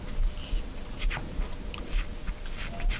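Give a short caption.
Narrow paper quilling strip being softened, drawn between the fingers against a metal needle tool to curve it, making a run of short, dry scratches.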